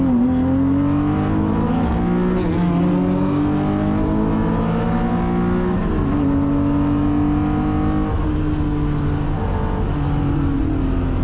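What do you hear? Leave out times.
Porsche 911 IROC replica's air-cooled flat-six racing engine heard from inside the car under hard driving. The engine pitch rises under acceleration and drops on lifts and gear changes, over and over.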